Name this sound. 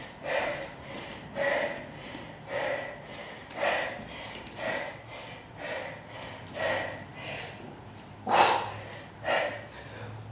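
breathing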